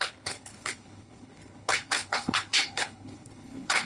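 Tarot cards being shuffled by hand: quick runs of sharp card slaps, about five or six a second, in three bursts with short pauses between.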